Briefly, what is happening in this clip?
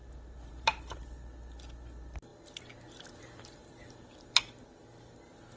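Short sharp knocks and clicks of things being handled in and against a slow cooker's stoneware crock.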